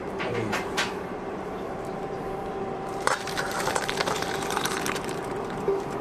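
A spatula knocking and scraping against a metal pan as simmering diced fruit and its liquid are poured into a stainless-steel bowl: a few sharp clicks about half a second in, then a busy run of scrapes, clinks and pouring about three seconds in. A steady electric hum runs underneath.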